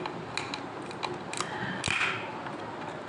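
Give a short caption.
Irregular small clicks and taps of a screwdriver working the screws of a plastic switch-box cover plate, with hands handling the box and its cables.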